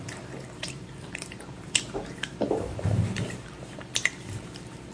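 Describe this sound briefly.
A child chewing soft taffy candy (cherry Airheads): faint, wet mouth clicks and smacks scattered throughout, with a few sharper clicks.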